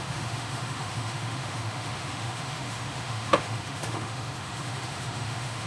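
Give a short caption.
Steady low hum with an even hiss while squid stir-fries in a non-stick wok.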